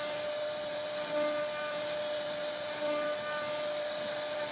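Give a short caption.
CNC router spindle running at a steady high whine as its bit carves a twisted rope pattern into a wooden door panel, with a hiss of wood being cut.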